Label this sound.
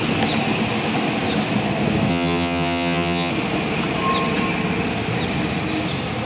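road traffic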